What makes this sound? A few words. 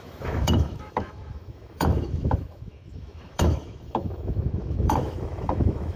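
hammer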